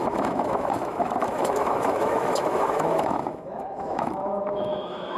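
Rolling rumble and rattling from a competition robot driving across the carpeted field, heard from a camera mounted low on the robot, with many sharp clicks and knocks. It stops about three and a half seconds in, a single sharp knock follows, and a steady high tone sets in near the end.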